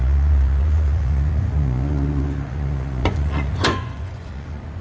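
Car hood being lowered and shut: a click, then a sharp metallic clank with a brief ring about four seconds in, over a steady low rumble that drops away after the clank.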